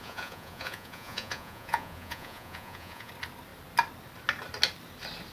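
Scattered light clicks and taps of the plastic parts of a dismantled Revlon One-Step hot air brush being handled, irregular, with a few sharper clicks in the second half.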